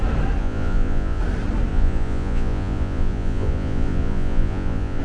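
Steady low rumble of subway background noise, with no distinct events.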